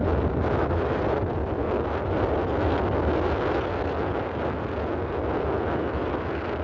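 Wind buffeting the microphone over the steady running noise of a moving vehicle, a loud even rush with a low rumble underneath.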